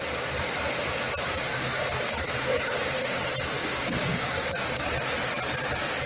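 Steady industrial machinery noise, an even whir with a hiss and no change in pitch, as an underslung EOT crane's hoist lowers its hook block.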